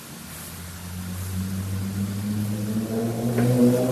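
A low, steady engine-like drone that grows louder from about a second in, with higher overtones joining near the end.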